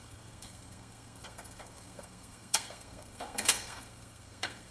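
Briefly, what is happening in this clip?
A utensil clicking against a small stainless steel pot as ramen noodles are stirred: scattered light clicks.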